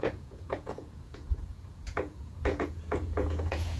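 Scattered light clicks and taps of a chainsaw combination tool and the plastic top cover of a Husqvarna Rancher 460 chainsaw as the cover screws are undone. A faint low hum comes in a little past halfway.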